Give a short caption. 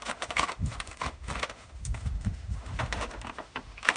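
Plastic and cardboard packaging being torn and crinkled open by hand, with a steady run of crackles, clicks and rattles of the metal parts inside.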